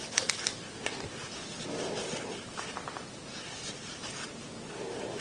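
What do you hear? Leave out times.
Close-up sounds of crocheting picked up by a clip-on microphone: yarn and a crochet hook rustling and scratching.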